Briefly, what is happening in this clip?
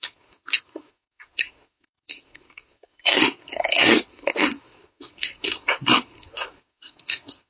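A person chewing crisp food close to the microphone.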